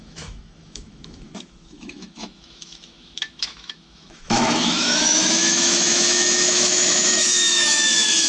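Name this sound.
table saw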